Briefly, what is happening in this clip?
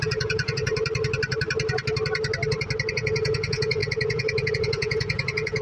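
A boat's engine running steadily with a fast, even beat and a constant hum.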